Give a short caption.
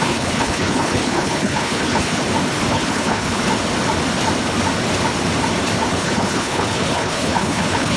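A row of screw-making machines running: a loud, steady mechanical din with a fast, even clatter.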